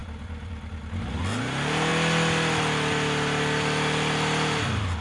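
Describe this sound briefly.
Engine idling.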